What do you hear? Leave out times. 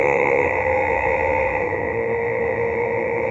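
An oktavist's very deep bass voice holding one low sung note.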